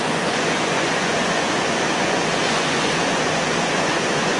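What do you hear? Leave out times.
Cabin noise inside a moving battery-powered streetcar (an Inekon Trio car): a steady rumble and hiss of the car running on its rails, with a constant high-pitched whine over it.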